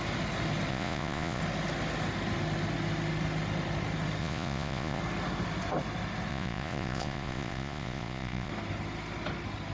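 Bobcat S450 skid steer's diesel engine running steadily as the machine drives, with a sharp knock at the start and a couple of lighter knocks midway.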